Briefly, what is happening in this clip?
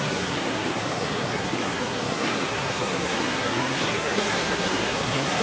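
Rough Pacific surf breaking over a rocky shore: a steady, unbroken rush with no single wave crash standing out.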